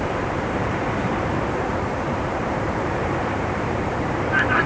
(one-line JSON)
{"title": "Yendegaia Nacional Park, Magallanes y de la Antártica Chilena, Chile - storm log - glacier lake", "date": "2021-02-25 17:14:00", "description": "Rockwell Kent Trail glacier lake and guanaco calls, wind SW 15 km/h, ZOOM F1, XYH-6 cap\nAlmost 100 years ago the artist and explorer Rockwell Kent crossed the Baldivia Chain between Seno Almirantazgo and the Beagle Channel via the Lapataia Valley. His documentation* of the landscape and climate is one of the first descriptions of this passage and serves as an important historic reference.\nThe intention of this research trip under the scientific direction of Alfredo Prieto was to highlight the significance of indigenous traces present in Tierra del Fuego, inter-ethnic traces which are bio-cultural routes of the past (stemming from the exchange of goods and genes). In particular, we explored potential indigenous cultural marks that Rockwell Kent described, traces that would connect the ancestors of the Yagán community with the Kawesqar and Selk’nam in the Almirantazgo Seno area.\n*Rockwell Kent, Voyaging, Southward from the Strait of Magellan, G.P.", "latitude": "-54.62", "longitude": "-69.00", "altitude": "575", "timezone": "America/Punta_Arenas"}